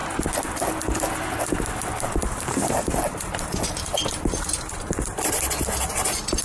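A run of sharp, irregular knocks, several a second, on a hard surface.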